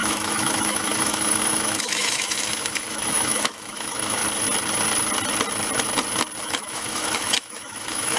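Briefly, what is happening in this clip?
Scale-model mobile rock crusher running, small stones rattling and clattering through it in rapid, irregular clicks over a steady high-pitched whine.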